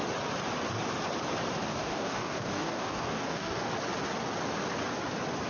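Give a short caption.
Swift, swollen stream rushing over rocks through whitewater rapids: a steady, unbroken rush of water from a strong current.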